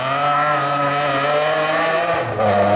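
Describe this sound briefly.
A BMW E36 rally car's engine revving hard as the car pulls away on gravel.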